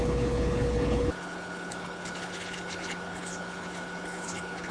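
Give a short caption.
Wooden spoon stirring a thick oat, cocoa and almond-milk mixture in a ceramic bowl, with faint scraping against the bowl over a steady electrical hum.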